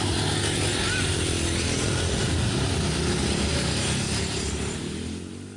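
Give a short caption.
A crowd of motorcycles and cars moving off over a level crossing: many small motorcycle engines running and revving up as they pull away.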